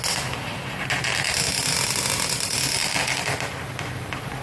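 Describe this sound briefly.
Black felt-tip pen scratching across paper in several strokes.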